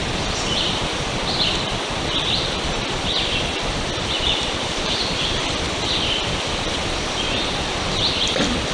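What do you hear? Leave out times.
Woodland creek ambience.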